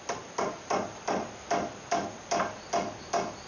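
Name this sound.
hammer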